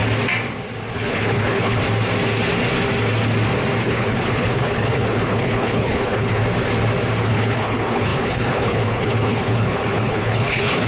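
A steady mechanical hum with a strong low drone, dipping briefly about half a second in.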